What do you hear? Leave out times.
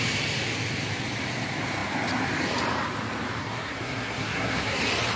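Steady road traffic noise: a continuous hum of vehicles on a busy city road, with no single event standing out.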